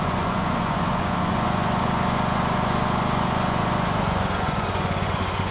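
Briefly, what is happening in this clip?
Briggs & Stratton Intek single-cylinder engine on a Craftsman riding mower running steadily at full throttle during a charging-system test.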